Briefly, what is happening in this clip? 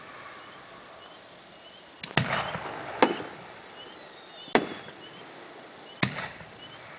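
Consumer fireworks going off.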